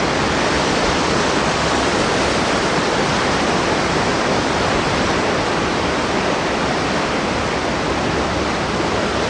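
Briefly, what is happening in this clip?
Ocean surf breaking and washing up a sandy beach.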